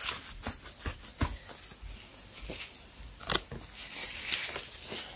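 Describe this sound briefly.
Soft paper rustling and crinkling with several sharp light ticks as a magenta-ink-stained paper towel is handled.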